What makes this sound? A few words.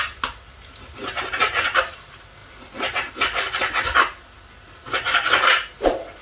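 knife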